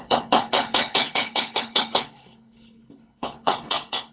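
Rubber mallet tapping the base of an air-cooled VW engine cylinder to work it loose from the crankcase, quick light blows at about five a second. A run of about a dozen taps, a pause of about a second, then about five more.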